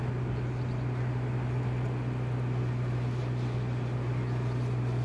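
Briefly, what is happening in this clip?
Steady machine hum, like an engine or motor running at a constant speed, with a strong low tone that does not change.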